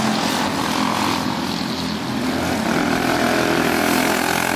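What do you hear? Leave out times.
Go-kart engine running hard as the kart laps a small dirt oval.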